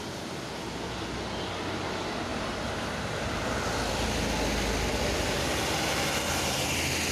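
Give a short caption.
Highway traffic, heavy trucks and motorcycles driving past one after another.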